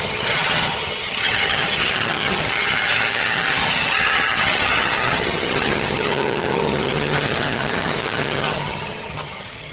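Off-road jeep's engine revving in repeated surges as it climbs out of a steep, muddy bank, then fading as the jeep pulls away up the track near the end.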